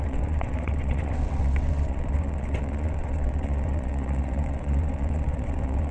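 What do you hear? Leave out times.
Tram replacement double-decker bus on the move, heard from the upper deck.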